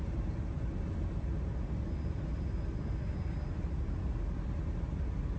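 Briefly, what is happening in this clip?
Inside the cab of a Mercedes Sprinter turbodiesel van at highway speed: steady low engine and road rumble.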